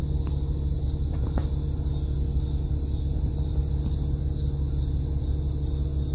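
Insects chirring in a steady, high, shimmering chorus, over a low steady hum.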